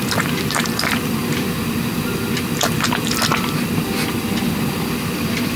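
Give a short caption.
A tabby cat's mouth smacking and clicking as it licks and swallows oral rehydration solution from a syringe.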